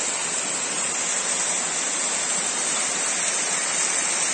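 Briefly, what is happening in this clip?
A stream rushing steadily, an even, unbroken hiss of flowing water.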